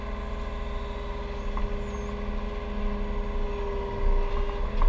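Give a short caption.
Takeuchi TB235 mini excavator's engine and hydraulics heard from inside the cab, running steadily while the arm and bucket are worked, with a hum of several steady tones that drop in and out as the load changes. Scattered short clicks and knocks sound over it.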